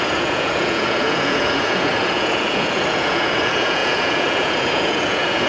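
Steady running noise of radio-controlled model trucks and construction machines, an even din with faint high motor whine and no sudden events.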